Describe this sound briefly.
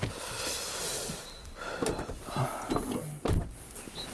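A Skoda Octavia A5's door and door latch being worked by hand, giving a string of sharp clicks and knocks.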